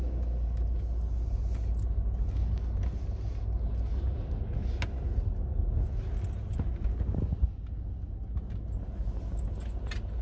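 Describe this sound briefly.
Car cabin noise while driving slowly: a steady low rumble of engine and tyres, heard from inside the car.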